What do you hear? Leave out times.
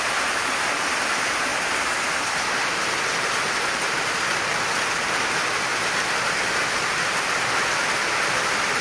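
Heavy rain pouring steadily, with water running off a roof edge.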